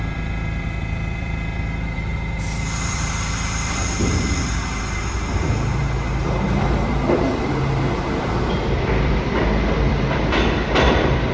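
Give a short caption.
R68-series New York City Subway D train pulling out of the station and running off into the tunnel.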